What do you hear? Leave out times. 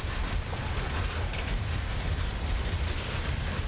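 Freight cars of a mixed manifest train rolling past close by: a steady loud rumble of steel wheels on the rails, with repeated sharp clicks from the wheels.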